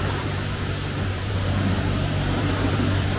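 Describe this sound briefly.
Self-service car wash pressure washer.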